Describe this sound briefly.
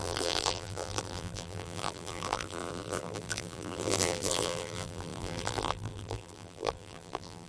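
Close-miked eating: several people biting and chewing pieces of braised spicy chicken leg, with short sharp clicks of chopsticks against bowls.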